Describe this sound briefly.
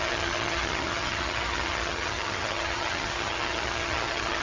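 Square-pad orbital floor sander with its dust vacuum running steadily as it is pushed over a nailed-down hardwood floor, sanding off trowelled-in wood filler. An even, unbroken hiss with a constant hum under it.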